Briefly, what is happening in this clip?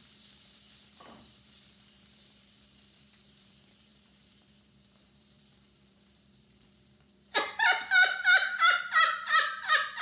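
Floured apple hand pie sizzling in a hot skillet.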